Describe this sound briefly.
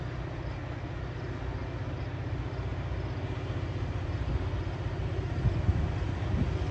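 EMD GP40-series diesel-electric freight locomotives, with turbocharged two-stroke V16 engines, approaching under power with a steady low engine rumble that grows slowly louder.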